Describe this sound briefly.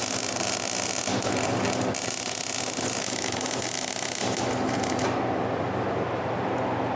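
MIG welder arc crackling and sizzling as a bead is laid around a steel weld-on chain hook.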